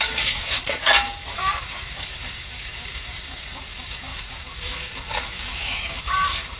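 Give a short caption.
Chickens clucking now and then, over the rustle of banana leaves and clinks from a steel plate being handled.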